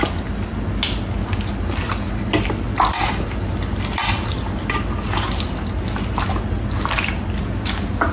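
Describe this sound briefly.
Wet, sticky squelching and scattered small clicks as a gloved hand rubs a wet spice marinade into raw chicken pieces in a stainless steel bowl.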